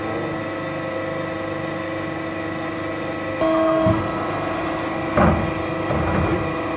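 CNC hydraulic press brake running idle: a steady machine hum with several steady tones. A short louder tone comes about three and a half seconds in, and a single knock a little under five and a half seconds in.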